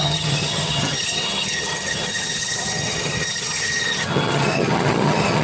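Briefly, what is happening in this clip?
Band saw cutting lengthwise through a section of rohu fish.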